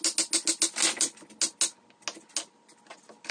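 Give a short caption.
Chef's knife chopping a green bell pepper on a wooden cutting board.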